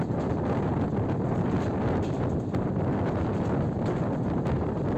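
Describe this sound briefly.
Loud, steady wind noise on a microphone held outside the window of a moving passenger train, over the constant running rumble of the coach on the track.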